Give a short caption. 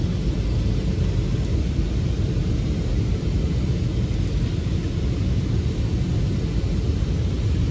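Steady low rumble of engine and airflow noise inside a jet airliner's cabin, heard at a window seat as the plane descends toward landing.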